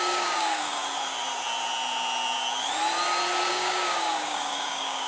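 Cheap brushed-motor palm router running with no bit load, its steady whine dropping in pitch and climbing back twice as a dimmer-type speed controller is turned between low and high. Near the end it is switched off and the whine falls away as the motor spins down.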